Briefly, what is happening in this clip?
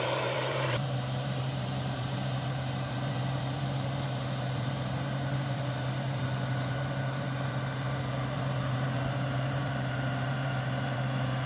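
Case IH 2022 cotton picker working through a cotton field, its engine a steady low drone.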